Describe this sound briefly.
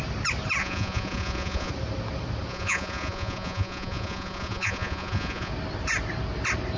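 Crow-family birds calling with short, harsh calls, irregularly spaced and sometimes several in quick succession, over a steady low background rumble.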